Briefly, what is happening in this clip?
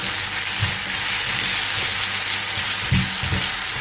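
Diced onion, carrot and green beans sizzling steadily in olive oil and butter in a nonstick frying pan as a spatula stirs them, with a few soft knocks of the spatula against the pan.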